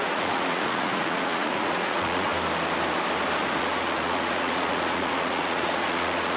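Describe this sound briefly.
Steady rush of fast-flowing river current.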